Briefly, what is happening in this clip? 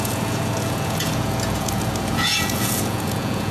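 Metal spatula scraping and clinking against the frying pan and plate as potato pancakes are lifted out, over a steady sizzle from the buttered pan. There are a few short scrapes.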